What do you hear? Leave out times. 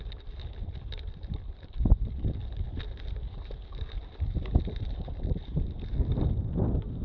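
Wind buffeting the microphone of a camera mounted on a mountain bike riding up a gravel road, with frequent knocks and rattles as the tyres and frame go over loose stones.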